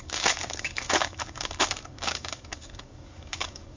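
Foil wrapper of a Topps Chrome trading-card pack crinkling and tearing as it is opened by hand: a quick series of crackles that dies down after about three seconds.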